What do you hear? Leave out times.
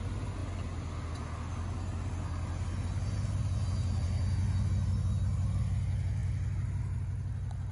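LS V8 engine of a 1973 Chevy Nova SS rumbling at low speed.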